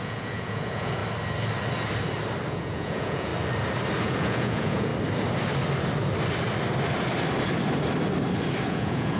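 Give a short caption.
Boeing 737-700's twin CFM56-7B turbofans spooling up from idle to take-off thrust.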